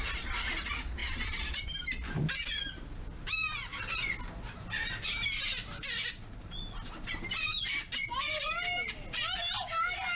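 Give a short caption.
A flock of gulls calling close overhead.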